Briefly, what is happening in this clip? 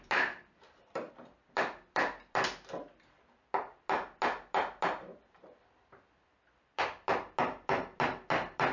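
A turned wooden mallet striking the handle of a bench chisel, chopping into a wooden board.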